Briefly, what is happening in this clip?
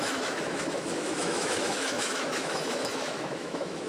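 Steam-hauled passenger train rolling directly over the track from between the rails.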